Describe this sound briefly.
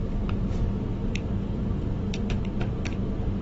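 Soldering iron heating heavy solder joints on a small circuit board: faint, irregular clicks and ticks over a low steady hum.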